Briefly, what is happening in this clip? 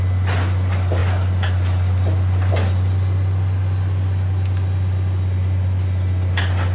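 Track-laying machine running with a steady, loud, low drone, its note unchanged throughout. Half a dozen short metallic clanks and knocks from its rail-handling gear are scattered through it.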